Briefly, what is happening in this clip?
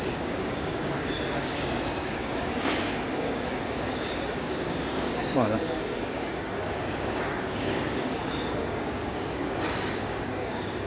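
Steady background din inside a busy food hall.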